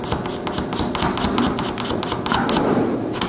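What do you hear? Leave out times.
Pencil lead scratching on a small wooden connecting rod in quick, short strokes, rubbing on graphite as a dry lubricant where the part will turn on its pin.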